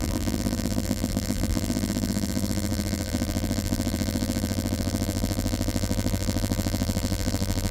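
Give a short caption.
Sunbeam 95 motorcycle's single-cylinder overhead-valve engine running steadily.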